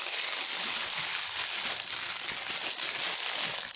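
Thin clear plastic bag crinkling steadily as it is handled and opened, stopping just before the end.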